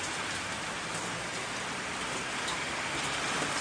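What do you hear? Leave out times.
Steady rain falling.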